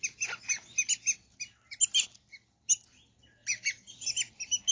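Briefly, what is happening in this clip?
A flock of wattled starlings calling.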